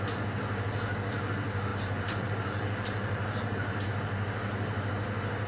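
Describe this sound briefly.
Steady low machine hum with a noisy rush over it, the drone of running kitchen equipment.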